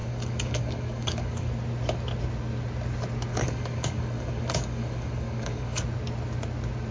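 Irregular light clicks and ticks of a screwdriver working small screws into a car stereo's metal chassis, over a steady low hum.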